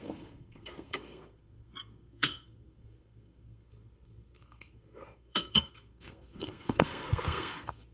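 Someone eating a meal: a utensil clinking against dishes several times, with chewing and lip-smacking. The loudest is a sharp clink about two and a half seconds in, and a hissing noise lasting about a second comes near the end.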